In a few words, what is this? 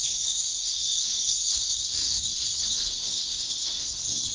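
cicadas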